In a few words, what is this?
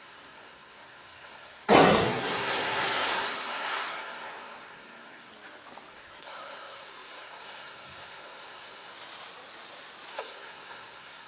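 splash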